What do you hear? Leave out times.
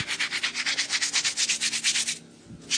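Fingers rubbing quickly through hair and over the scalp during a head massage, a dense scratchy rustle.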